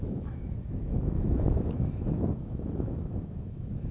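Gusty wind buffeting the microphone, with the faint, thin high whine of an E-flite Beechcraft D18 electric RC model plane in flight.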